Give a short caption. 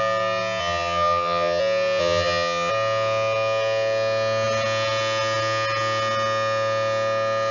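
Federal Signal Thunderbolt 1000T outdoor warning siren sounding a steady tone of two notes at once, held at a constant pitch. Its rotating horn makes the loudness swell and dip slightly as it turns. The siren is very loud and healthy.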